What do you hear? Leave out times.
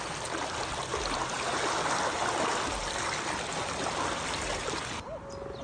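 Volcanic gas, mostly carbon dioxide, bubbling up through a shallow puddle at a mofette, with a crackling, gurgling patter of small bubbles.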